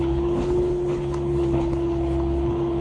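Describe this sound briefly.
Excavator's diesel engine running steadily, with a constant high whine held over the low engine drone while the machine handles a stump over the fire.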